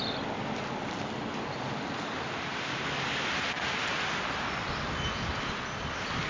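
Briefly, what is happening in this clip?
Outdoor street ambience.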